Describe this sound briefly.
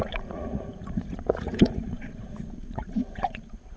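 Sea water sloshing and splashing over a GoPro in its waterproof housing as it bobs at the surface, dipping in and out of the waves, with sharp splashes at irregular moments.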